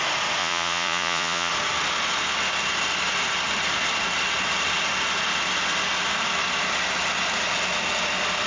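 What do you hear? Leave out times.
Fire trucks' diesel engines running steadily, a loud continuous drone.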